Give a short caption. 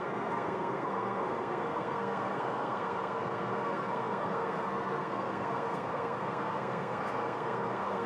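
Rubber-tyred VAL automatic metro train running at steady speed through a tunnel, heard from inside the car: an even rushing running noise with a faint steady hum under it.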